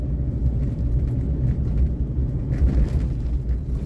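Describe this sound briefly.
Suzuki Karimun hatchback's engine and road noise heard from inside the cabin while driving, a steady low drone.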